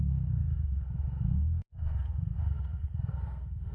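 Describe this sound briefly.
Motorcycle engine running while riding.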